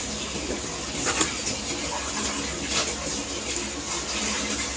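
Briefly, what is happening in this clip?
A steady hiss of background noise with a low hum under it, broken by a few faint clicks.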